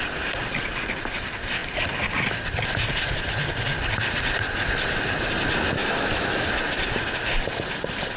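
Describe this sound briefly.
A conventional revolving-spool surf reel being cranked to fight a hooked fish, with sharp knocks of hand and rod against the reel and camera, over wind buffeting the microphone and breaking surf.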